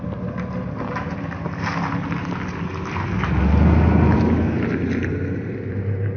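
A 2002 Chevy Astro van's 4.3-litre V6 running as the van drives slowly around the lot, its engine and tyre sound growing louder about three seconds in as it turns nearby, then easing off.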